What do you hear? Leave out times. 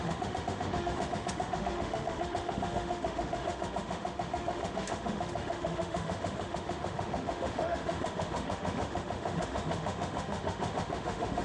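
An old tractor engine running steadily, with an even, rapid firing beat.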